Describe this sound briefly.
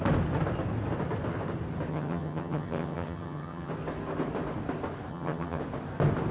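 Fireworks display.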